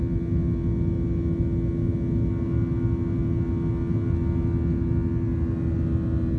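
Cabin noise of a Boeing 737-900ER climbing out after takeoff: its CFM56-7B turbofan engines at climb power make a steady rumbling drone with a few held humming tones, heard from a seat over the wing.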